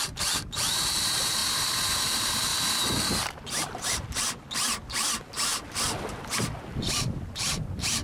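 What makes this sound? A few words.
cordless drill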